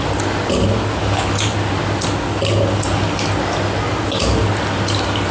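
Chunks of raw peeled potato dropped by hand into a glass bowl: a string of irregular soft knocks and clicks as the pieces land on the glass and on each other, the loudest about four seconds in.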